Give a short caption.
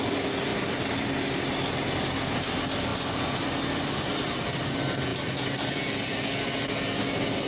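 Engines and machinery of an oil-field well site running steadily: a constant loud din, a low hum under a wash of mechanical noise, with no single event standing out.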